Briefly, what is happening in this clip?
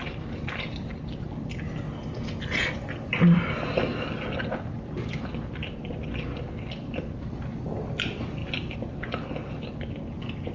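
Close-miked chewing and biting of seafood boil in butter sauce: wet smacking mouth sounds and small clicks in an irregular stream.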